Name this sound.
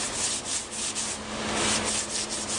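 scraping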